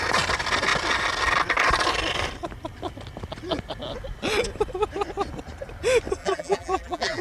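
Skateboard wheels rolling on rough concrete after a bail, with a sharp knock about one and a half seconds in, then the rolling stops. After that come short, repeated vocal sounds from a person catching his breath.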